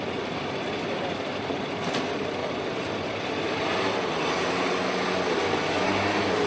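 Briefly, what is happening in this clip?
A group of small motor scooters running, riding off and passing close one after another.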